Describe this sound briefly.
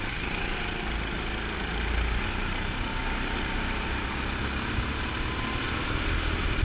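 Go-kart engine running under racing load, heard onboard, its pitch rising and falling as the kart brakes and accelerates through the corners, over a heavy low rumble of vibration.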